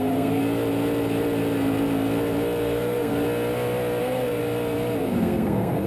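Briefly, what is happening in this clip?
Onboard sound of a dirt-track race car's engine running hard on hot laps. The pitch holds steady at high revs.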